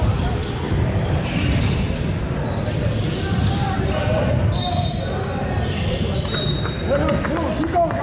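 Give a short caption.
Indoor basketball game sounds in a large echoing gym: a basketball bouncing on the hardwood court and players' feet on the floor, under scattered shouts and voices from players and spectators.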